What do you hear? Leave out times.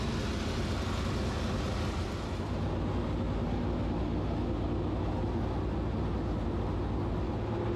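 A 465 cubic inch V8 dirt late model race engine running loud and steady through its open long-tube headers.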